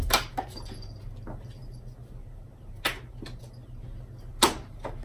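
Playing cards being thrown one after another, heard as a few short, sharp snaps and slaps as they are flicked and strike things. The loudest comes about three-quarters of the way through.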